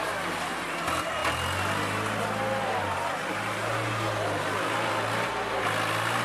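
Vintage tractor engine running hard under load as the tractor drives a muddy race course, with a brief dip in its note about a second in.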